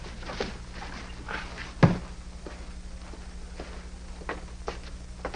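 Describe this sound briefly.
Footsteps and the handling of a large cardboard box.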